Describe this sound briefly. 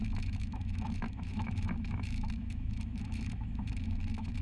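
Side-by-side UTV engine running steadily while driving a rough, rocky trail. Many sharp clicks and knocks sound over the top.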